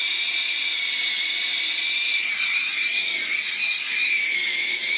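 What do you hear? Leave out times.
Turbo torch burning steadily, a loud hiss with a steady high whistle, as copper pipe joints are soldered onto a new Honeywell zone valve.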